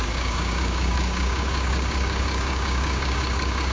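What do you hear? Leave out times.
Link-Belt 3400 excavator's diesel engine running steadily.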